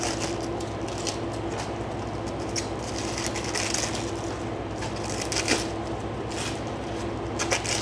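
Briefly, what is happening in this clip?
Iceberg lettuce leaves being torn off the head by hand: irregular crisp snaps and crackles as each leaf breaks away.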